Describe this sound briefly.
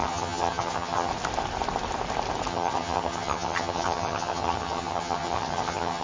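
Pot of chilli bubbling steadily as it cooks, with many small pops throughout.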